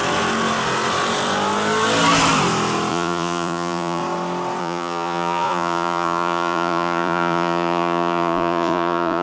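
Race pickup truck's engine at full throttle on a drag-strip pass, revs climbing hard. It is loudest as the truck goes by about two seconds in, where the pitch falls. The pitch drops sharply again at a gear change about five and a half seconds in, then climbs slowly as the truck pulls away.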